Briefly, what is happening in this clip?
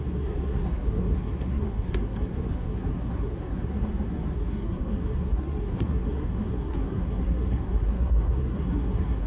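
Car driving along a city street: a steady low rumble of tyres and engine.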